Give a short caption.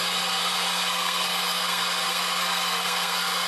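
Electric heat gun switched on.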